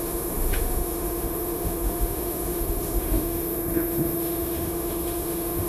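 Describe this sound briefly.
Paint spray gun hissing as it sprays a board, over a steady hum.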